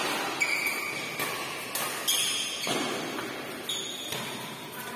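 Badminton court sounds in a large echoing hall: a few brief high squeaks of court shoes on the floor, and scattered sharp clicks of rackets striking shuttlecocks.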